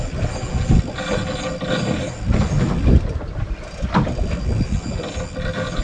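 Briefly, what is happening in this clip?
Big-game fishing reel paying out braided line as a balloon float carries the bait away, with mechanical ticking over a constant rumble of wind and sea.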